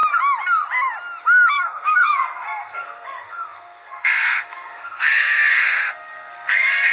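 Animal calls: a rapid jumble of short arched bird chirps for about three seconds, then three loud, harsh, drawn-out calls, the last two nearly a second long.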